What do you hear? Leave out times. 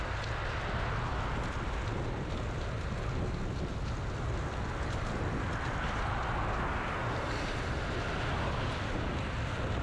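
Steady wind buffeting on a bicycle-mounted camera's microphone while riding, over the hiss of car tyres on wet asphalt that swells several times as vehicles pass.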